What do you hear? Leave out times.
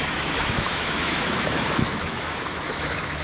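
Small sea waves washing and sloshing over shoreline rocks.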